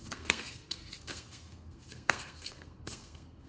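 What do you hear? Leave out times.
A tarot deck being shuffled by hand, with scattered sharp snaps and flicks of the cards.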